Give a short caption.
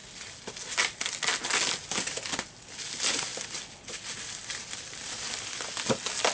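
Bubble wrap and plastic packing wrap crinkling and rustling as they are pulled off a packed item by hand, an irregular run of crackles.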